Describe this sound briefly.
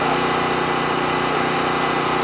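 Crane engine running steadily at constant speed.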